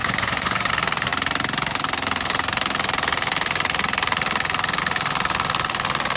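Milwaukee 1-inch cordless impact wrench hammering without a break at its top speed setting, driving a steel helical pile into the ground. The pile is still turning in easily through soft, disturbed soil.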